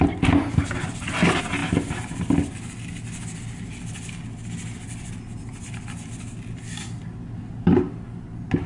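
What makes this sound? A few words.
food mixing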